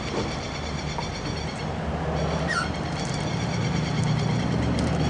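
A low steady rumble that grows louder in the second half, with faint steady high tones above it. About halfway through comes one short falling bird chirp.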